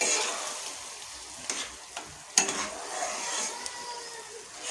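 A ladle stirring and scraping a thick kenaf-leaf (gongura) paste as it cooks in oil in a pan, with a light sizzle and a few louder scrapes against the pan.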